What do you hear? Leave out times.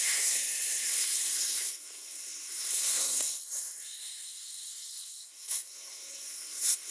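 Handheld angle grinder cutting ceramic floor tile in a series of passes. Its pitch dips and recovers as the disc bites into the tile, with short pauses between cuts.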